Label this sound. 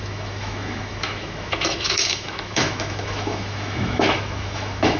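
metal parts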